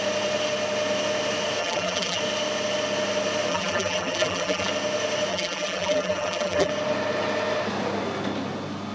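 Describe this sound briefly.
Metal lathe running while a boring bar cuts inside the bore of a bearing housing, a steady machining sound.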